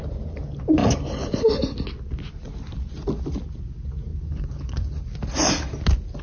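Kittens scrabbling and clawing on a lap: claws on a jacket and jeans, rustling and small knocks, with a sharp knock about a second in and a rustle and thump near the end, over a low steady hum.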